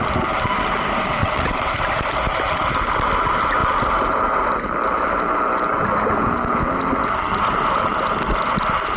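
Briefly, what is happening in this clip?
Underwater ambience on a coral reef picked up by a submerged camera: a steady hiss and hum, strongest in a middle band, scattered with many small crackling clicks.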